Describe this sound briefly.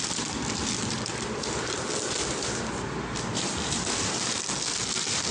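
Irregular rustling and crinkling as sarees and their clear plastic wrappers are handled and shifted, in uneven bursts throughout.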